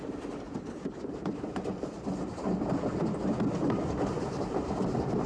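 Steam-hauled train running, its wheels clicking over the rail joints, getting somewhat louder about halfway through.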